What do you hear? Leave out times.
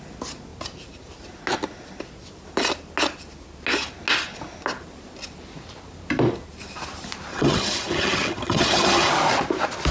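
Wooden spoon knocking and scraping against a large plastic mixing bowl while stirring stiff bread dough.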